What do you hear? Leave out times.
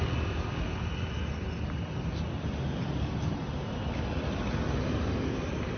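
Road traffic, with car and motorbike engines running steadily.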